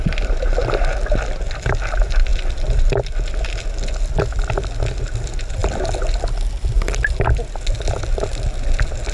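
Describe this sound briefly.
Water heard from a camera held underwater.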